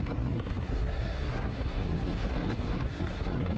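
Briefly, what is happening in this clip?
Motorcycle riding along at road speed: the engine running steadily under heavy wind rush on the microphone.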